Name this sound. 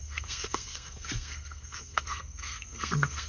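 paper handling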